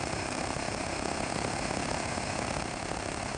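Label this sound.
model engine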